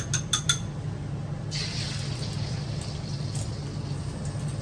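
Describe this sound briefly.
Beaten egg sizzling in hot oil in a wok.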